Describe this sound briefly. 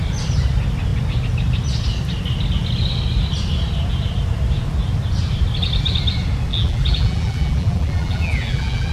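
Wild birds chirping and calling, many short calls, a few gliding down in pitch, over a steady low rumble.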